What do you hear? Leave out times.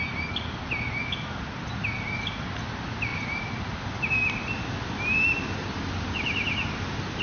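Northern mockingbird singing, a string of short phrases each repeated several times before it switches to a new one, over the steady hiss of rain.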